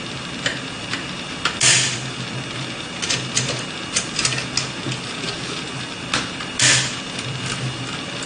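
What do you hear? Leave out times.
Homemade pick and tension wrench working the levers inside a three-lever mortise lock, giving irregular small metallic clicks and ticks with a few louder clicks.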